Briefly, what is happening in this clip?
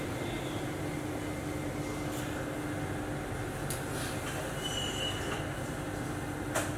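Cabin noise of a Singapore MRT metro train slowing into a station: a steady rumble of wheels and running gear.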